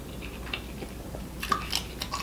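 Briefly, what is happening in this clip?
Close-miked chewing of a mouthful of triple bacon burger.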